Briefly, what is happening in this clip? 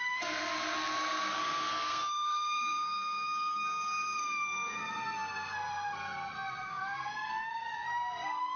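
Several fire-truck sirens wailing at once, their rising and falling pitches out of step with one another.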